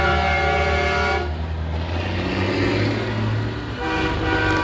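Semi truck air horns blowing as parade trucks pass, over the low, steady rumble of diesel engines. One multi-tone horn blast lasts about the first second and a half, and another starts about four seconds in.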